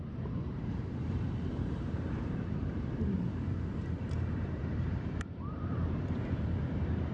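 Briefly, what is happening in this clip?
Strong wind buffeting the microphone: a steady low rumble, broken by a few sudden brief cuts.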